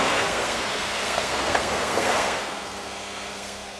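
Rustling and shuffling of a large group of karateka moving together: gi cloth and feet sliding on the mats as they step through a stance drill. It comes as one wash of noise that rises at the start and fades near the end.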